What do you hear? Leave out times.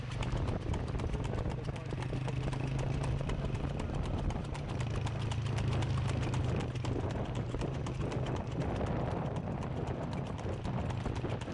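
A cart horse's hooves clip-clopping on asphalt at a fast, steady trot, over a continuous low drone.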